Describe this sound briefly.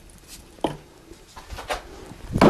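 Splitting axe chopping into a log on a chopping block.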